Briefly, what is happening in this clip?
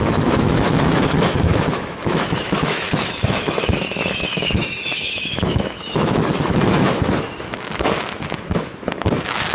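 Many New Year's fireworks going off at once: a dense, continuous barrage of bangs and crackling.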